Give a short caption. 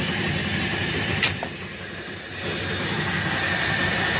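Bandsaw running and cutting through a thick curved piece of layered wood: a steady mechanical noise.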